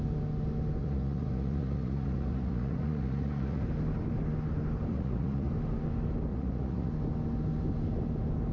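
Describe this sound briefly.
2005 Yamaha YZF-R1's inline-four engine through straight-piped exhaust, running steadily at freeway cruising speed, with wind noise on the microphone.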